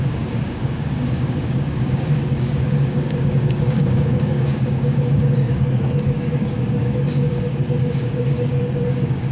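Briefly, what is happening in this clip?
Hamburg U-Bahn DT4 train running at steady speed, heard from inside the passenger car. A steady low drive hum with a fainter higher tone above it sits over the rumble of the wheels on the rails.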